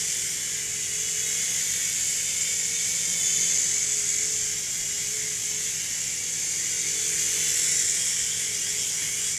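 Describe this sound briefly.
Revell Roxter toy RC helicopter's small electric rotor motors whirring in a steady high-pitched whine.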